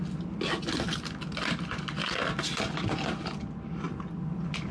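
Crisp wafer cookie crunching and crackling: a quick, dense run of sharp crackles for about three seconds that stops suddenly.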